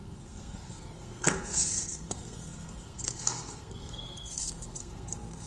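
Boiled potatoes being peeled by hand: soft, scratchy rustles of fingers pulling the skin away, several times. A single sharp knock about one and a half seconds in is the loudest sound.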